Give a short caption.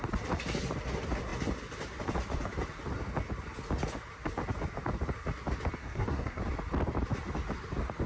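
Train running on the tracks: a loud rumble with rapid, irregular clatter of wheels over the rails.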